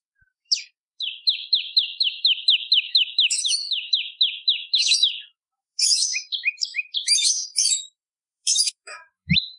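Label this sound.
tailorbird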